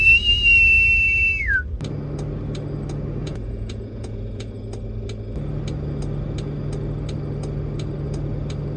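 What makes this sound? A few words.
whistle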